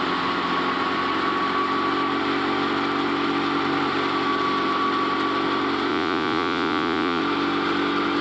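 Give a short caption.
Tractor-driven wheat thresher running steadily: the tractor engine under constant load with the threshing drum and fan whirring, and a steady high whine over it.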